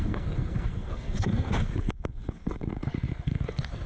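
Wind rumbling on the microphone, with scattered handling knocks and two sharp clicks about two seconds in.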